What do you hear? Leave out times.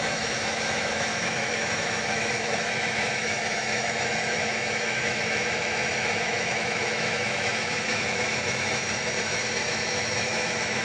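Steady loud running noise of aluminothermic rail-welding equipment at work, holding even without a break in pitch or level.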